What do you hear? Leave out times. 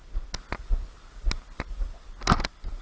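Scattered sharp clicks and knocks, a dozen or so at uneven spacing.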